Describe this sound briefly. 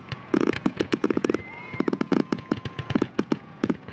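Fireworks finale: rapid volleys of aerial shell bangs and crackling, going off in dense clusters, with a few held whistling tones over them.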